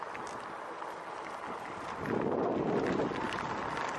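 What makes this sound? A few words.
wind noise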